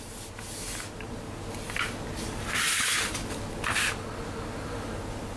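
Paper instruction booklet rustling as hands shift and smooth it flat, with a couple of light taps and one louder rustle about three seconds in.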